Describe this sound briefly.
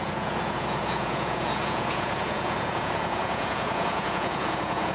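Interior noise of a LiAZ 6213.22 articulated city bus while driving: a steady hum of engine and road noise that does not let up.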